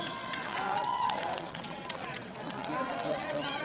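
Several voices of youth players and spectators calling out at once, overlapping so that no words are clear, with a few short knocks about halfway through.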